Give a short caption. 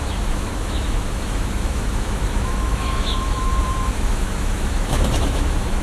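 Outdoor morning ambience: a steady windy rumble and hiss, with small birds giving short high chirps a handful of times.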